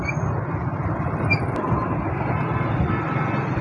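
Steady low rumble of road and engine noise from a moving vehicle in city traffic.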